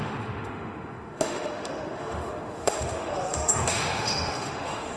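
Badminton rally: three sharp racket hits on the shuttlecock, about one and a half seconds in, near three seconds and just after, each ringing in the echo of a large gymnasium, with brief high shoe squeaks on the wooden floor around the third hit.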